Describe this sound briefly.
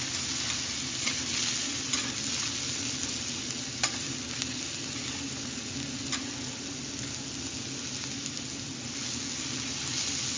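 Diced onion and minced garlic sizzling in fat on a teppanyaki steel griddle, steady throughout. Metal spatulas scrape and tap against the plate now and then as they stir and push the food, over a steady low hum.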